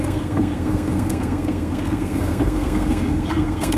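A small boat's outboard motor running steadily at an even pitch, with a low rumble under it.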